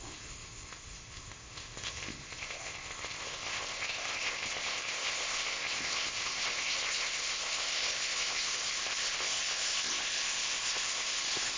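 Onions and freshly added sliced tomatoes sizzling in hot groundnut oil and ghee in a pressure cooker pan. The sizzle grows steadily louder over the first several seconds, with a couple of light clicks about two seconds in.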